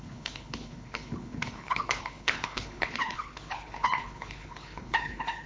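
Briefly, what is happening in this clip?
Marker pen squeaking and tapping on a glass lightboard as words are written: many short, high squeaks mixed with light clicks of the tip on the glass.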